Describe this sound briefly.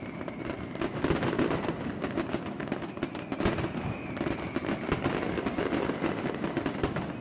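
Fireworks display: a dense run of crackling pops and bangs.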